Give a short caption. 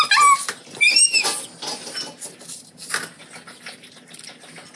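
Fast-forwarded kitchen sound.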